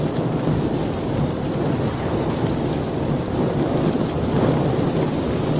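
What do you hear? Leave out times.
Steady rushing outdoor ambience with no distinct events.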